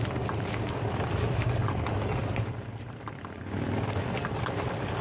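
Motorcycle engines running, a steady low rumble that drops away briefly about three seconds in, with a few light clicks.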